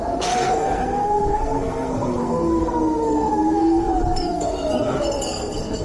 Haifa, Israel - Haifa bombed by Hizbullah
Recording in Haifa from the balcony on a summer's day of war sirens and bombs launched from the Hizbullah in Lebanon